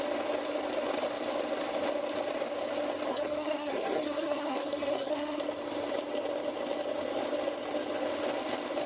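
Beguko electric conical burr coffee grinder running, grinding a hopper of whole coffee beans: a steady motor drone at a constant pitch.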